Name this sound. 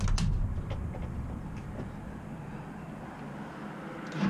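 boat engine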